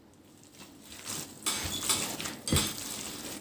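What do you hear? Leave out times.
Gloved hand kneading and squeezing raw minced meat in a glass dish: quick runs of squishing and slapping in three bursts.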